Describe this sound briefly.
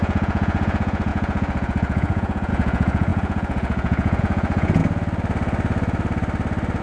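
John Deere 180 lawn tractor engine running steadily, with an even, unchanging beat of firing pulses.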